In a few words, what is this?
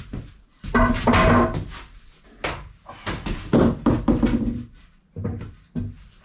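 cordless drill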